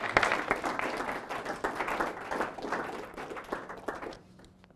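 A class of students applauding, many hands clapping at once; the applause thins out and dies away a little over four seconds in, with a few last scattered claps.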